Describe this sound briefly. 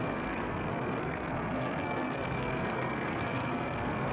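A Moscow Metro 'Moskva-2019' train pulling out of the station and running past: a loud, steady rumble of wheels and running gear.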